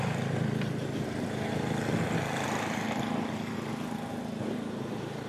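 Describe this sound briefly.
A motor engine running steadily.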